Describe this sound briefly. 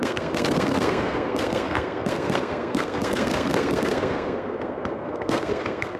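Fireworks display: aerial shells bursting in rapid succession, a dense unbroken run of bangs and crackling.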